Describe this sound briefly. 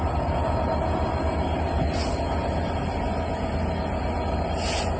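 EMD JT42CWR Class 66 diesel locomotive's two-stroke V12 working hard, a steady deep drone, as it hauls a heavy loaded coal train away.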